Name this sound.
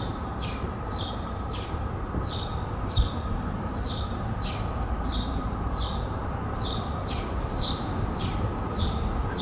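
bird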